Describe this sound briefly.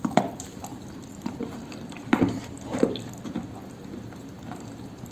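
Mouth sounds of biting and chewing chunks of Cambrian clay coated in wet clay paste: irregular sharp clicks and bites, sometimes several in quick succession, over a steady low hum.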